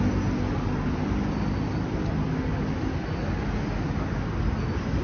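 Steady city street traffic: vehicle engines running and tyres on the road, with a low engine hum that fades out over the first couple of seconds.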